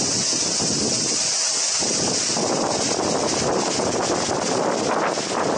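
Strong gusty wind buffeting the microphone and rustling foliage, easing briefly about one and a half seconds in. A steady high-pitched hiss sits over it.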